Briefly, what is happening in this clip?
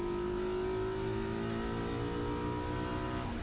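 Vauxhall Firenza special saloon race car's engine heard from inside the cockpit, pulling under load with its pitch climbing slowly.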